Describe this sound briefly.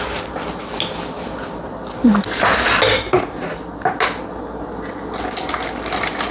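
Water pouring from an aluminium kettle into a plastic bottle, with knocks and clinks from handling.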